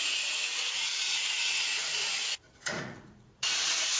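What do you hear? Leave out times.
Angle grinder cutting and grinding leaf-spring steel, with a steady high-pitched grinding hiss.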